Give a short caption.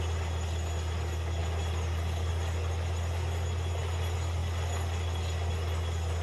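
Truck-mounted borewell drilling rig running steadily while drilling, a loud constant engine drone with a low hum and a noisy rush of machinery over it.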